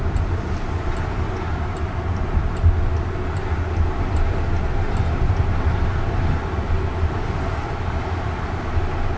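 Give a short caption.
Steady deep road and tyre rumble heard inside the cabin of a moving Jaguar I-Pace electric car.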